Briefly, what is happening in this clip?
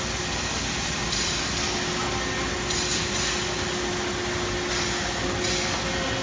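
RMT B-ECO 6-44 CNC press brake running: a steady machine hum with two held tones, broken several times by short, higher-pitched hissing bursts as parts are bent.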